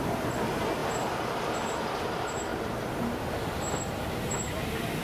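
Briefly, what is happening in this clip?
Steady hiss and rumble from a standing Merchant Navy class steam locomotive simmering at the platform, with faint voices in the background.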